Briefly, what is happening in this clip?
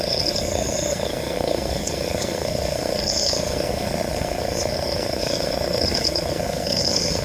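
Wetland animal chorus.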